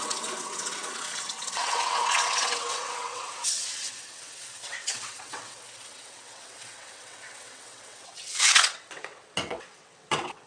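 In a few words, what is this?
water tap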